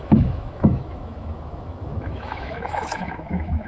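Paddle strokes from a solo canoe on calm water: two sharp knocks about half a second apart near the start, then softer sounds of the paddle working the water.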